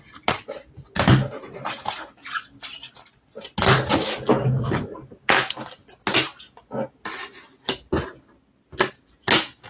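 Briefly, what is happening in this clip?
Trading cards and plastic card holders being handled and sorted: irregular sharp clicks, taps and rustles, some louder than others.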